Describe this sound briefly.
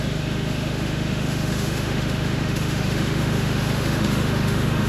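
Billy Goat BC2600HHF hydraulic walk-behind brush hog running steadily as it cuts through overgrown grass and brush.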